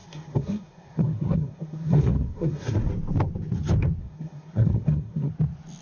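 Irregular low thumps and rumbling picked up through a small plastic boat's hull, with brief scratchy sounds in between.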